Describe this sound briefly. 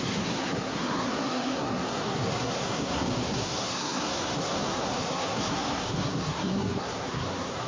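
Wind buffeting the microphone, a steady rushing noise, over the sound of road traffic passing.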